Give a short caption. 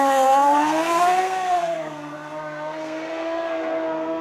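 Rally cars at full stage speed on a gravel road, in two separate passes.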